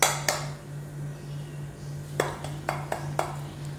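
Stainless steel mixer-grinder jar clinking as it is handled over a plate: two sharp clinks near the start, then three about half a second apart, over a faint steady low hum.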